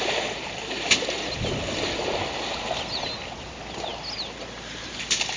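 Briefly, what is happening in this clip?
Elephants sloshing and splashing through a shallow muddy waterhole, with scattered sharp splashes or knocks and a few faint bird chirps.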